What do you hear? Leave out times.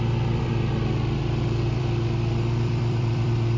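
Gravely zero-turn riding mower's engine running steadily at high throttle with the cutting blades engaged, mowing tall wet grass.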